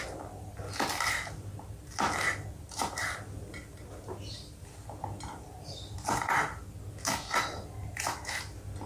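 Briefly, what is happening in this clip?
Kitchen knife slicing fresh green chillies on a wooden cutting board: irregular crisp cuts, about twenty in all.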